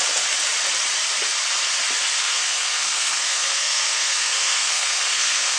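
Diced zucchini frying in hot oil in a frying pan: a steady, even sizzle just after the pieces go in.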